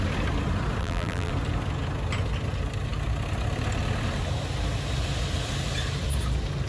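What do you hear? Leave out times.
Diesel engine of heavy earthmoving machinery running steadily.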